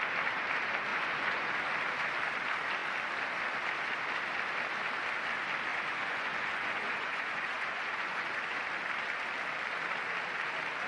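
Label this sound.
audience applause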